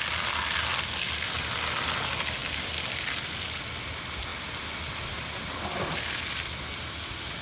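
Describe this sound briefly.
Garden hose spray nozzle jetting water onto a shag rug: a steady hiss of spray striking the carpet pile.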